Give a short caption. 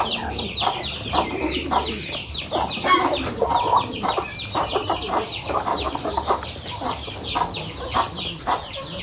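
Flock of chickens feeding: continuous rapid high falling peeps over low clucking. There are a few sharp knocks.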